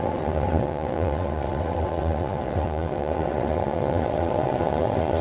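Steady road and tyre rumble inside a moving car's cabin.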